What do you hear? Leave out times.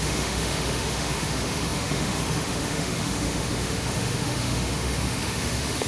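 Belanger mini-tunnel car wash running as a car passes through: spinning cloth brushes and water spray jets hitting the car's body, a steady rushing wash noise.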